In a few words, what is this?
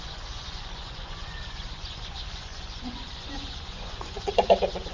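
farm animal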